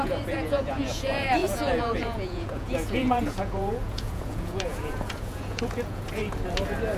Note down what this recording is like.
a group of french tourists bargaining for sponges with a greek sea fisherman. they are very interested to purchase his items but no deal is done.